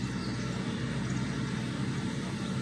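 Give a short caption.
Engine of a railroad-tie grapple loader running steadily with a low hum, with a few sharp knocks now and then.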